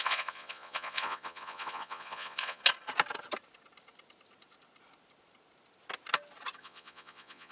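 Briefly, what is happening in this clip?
Small metal hardware clicking, clinking and scraping in bursts separated by short pauses: binding posts and nuts being unscrewed from a crystal radio panel by hand and set down on a wooden bench.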